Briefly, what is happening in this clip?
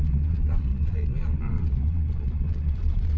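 Steady low rumble of a car's engine and tyres heard from inside the cabin while driving on a wet street.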